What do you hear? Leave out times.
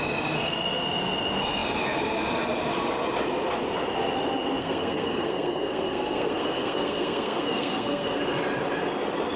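Kawasaki R211A subway train running, heard between the cars.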